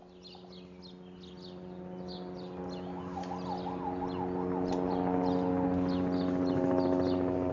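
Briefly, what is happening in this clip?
A helicopter approaches, its steady droning hum growing louder.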